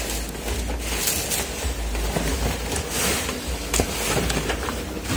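Cloth bed sheets rustling and swishing as they are pushed by hand into a top-loading washing machine drum, with irregular soft knocks of handling over a low steady rumble.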